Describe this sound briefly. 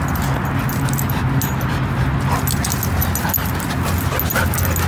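Dogs play-wrestling.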